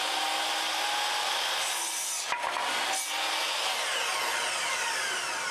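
Electric miter saw running and crosscutting a 2x4 in half: a steady loud motor and blade whine with a brief dip and a couple of clicks about halfway through. It stops near the end.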